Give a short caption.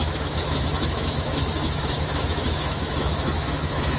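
GEU-40 diesel-electric locomotive braking to a halt and standing with its diesel engine running, a steady low rumble.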